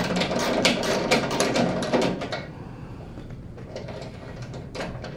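Ratchet with a 7/16 inch socket clicking rapidly as it unthreads a nut, stopping about two seconds in; a few faint clicks near the end.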